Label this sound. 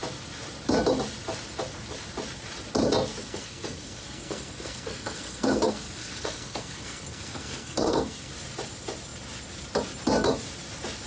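wok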